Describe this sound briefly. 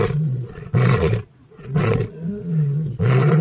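Male lion roaring.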